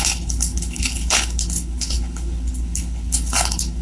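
Tape being torn and pressed around a plastic Easter egg held between two plastic spoons: a few short crinkling, tearing sounds over a steady low hum.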